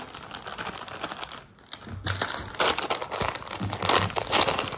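Clear plastic Lego parts bag crinkling as it is handled and pulled open, with the plastic bricks inside clicking against each other. One sharp snap near the end.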